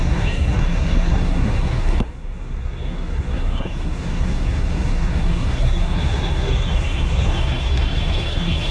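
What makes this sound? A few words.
rain and traffic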